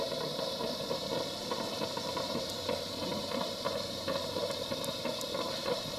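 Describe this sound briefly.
Facial steamer running with a steady hiss.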